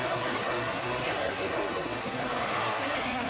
Cl., Medellín, Belén, Medellín, Antioquia, Colombia - Mall Alpes
Se escucha personas hablando, el sonido de bus, el sonido de cosas siendo arrastradas, el viento, música.